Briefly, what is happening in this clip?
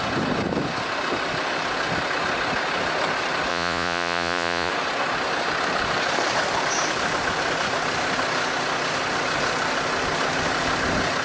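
Off-road vehicle's engine running as it drives slowly over a wooden plank bridge.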